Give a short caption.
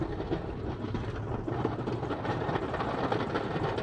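Plow truck's engine working under load while its DXT V-plow blade pushes and scrapes snow.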